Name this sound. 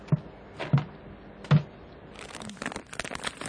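plastic bag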